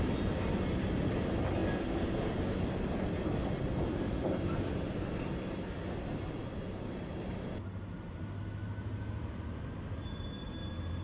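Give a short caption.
Freight wagons rolling past, the wheels clattering and clanking over rail joints and points.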